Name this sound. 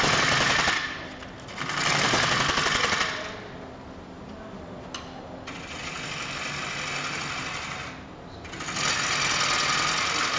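wood lathe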